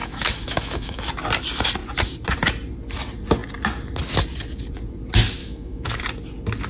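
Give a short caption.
1992 SkyBox basketball trading cards being handled and flipped through one after another: a string of soft flicks and taps.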